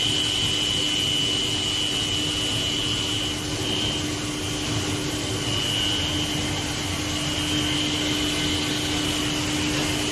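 Plastic-film compactor and pelletizing line running steadily: loud, constant machine noise with a steady low hum and a high whine.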